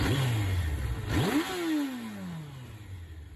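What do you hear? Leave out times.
1996 Suzuki RF900R inline-four engine idling and blipped on the throttle.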